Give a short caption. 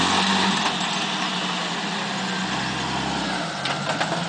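Lifted Jeep Cherokee XJ's engine revving up and down in short pulls as it crawls over boulders.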